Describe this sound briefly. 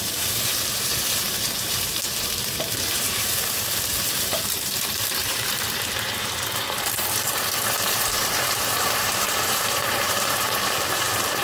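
Food sizzling and frying in a hot pan, with scattered short clicks as it is stirred.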